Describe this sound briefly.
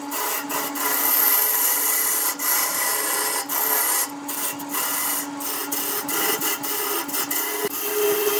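Wood lathe running while a handheld turning tool cuts into a spinning vase blank of glued-up wooden panels: a steady hissing scrape of shavings over the lathe's motor hum, broken many times by brief gaps.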